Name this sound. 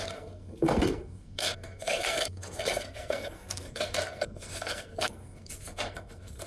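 toy blaster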